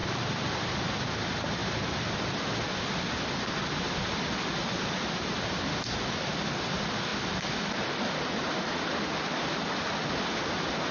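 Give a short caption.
Rushing water of a rocky forest stream, a steady even wash.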